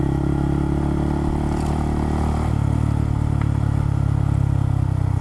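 Honda Monkey 125 single-cylinder four-stroke engine, fitted with an aftermarket engine kit and muffler, running steadily under way. Its note dips slightly about halfway through.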